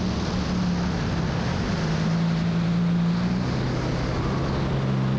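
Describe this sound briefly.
A radio-controlled model airplane's motor and propeller heard from a camera mounted on the plane in flight: a steady droning tone over a rush of wind.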